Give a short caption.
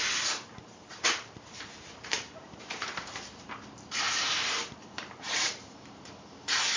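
A hand-forged knife slicing through a sheet of paper held in the air.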